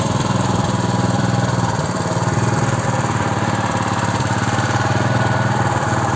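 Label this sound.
walk-behind tractor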